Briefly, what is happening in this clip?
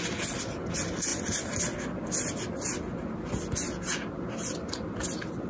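Trading cards being flipped through one at a time in the hands.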